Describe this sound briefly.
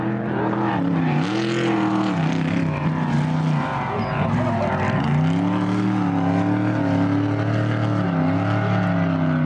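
Desert off-road race truck engines running hard, their pitch dipping and climbing again and again as the drivers lift off and get back on the throttle.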